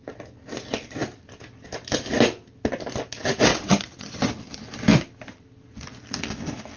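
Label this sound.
package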